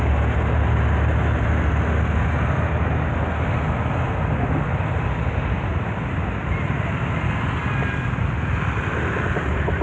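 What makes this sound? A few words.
ambient noise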